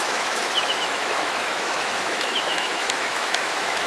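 Bush ambience: a steady soft hiss, with short high chirps in twos and threes, several times over.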